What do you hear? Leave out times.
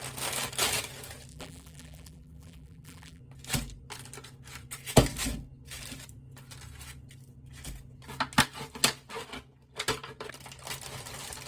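Kitchen handling sounds: scattered clinks, taps and rustles of dishes and paper.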